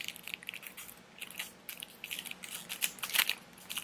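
Fingers and fingernails handling a paper-tube lipstick close to the microphone: a run of small irregular clicks and crinkles, busiest about three seconds in.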